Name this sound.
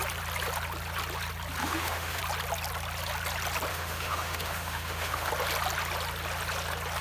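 birds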